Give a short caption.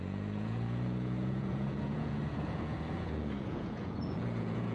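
1968 Commer Dormobile's Sunbeam Alpine-derived four-cylinder engine pulling away under acceleration, heard from outside beside the van.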